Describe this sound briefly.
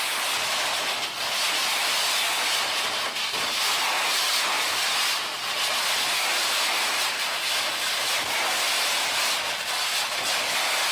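Hydrodemolition robot's high-pressure water jet blasting concrete: a loud, steady hissing rush.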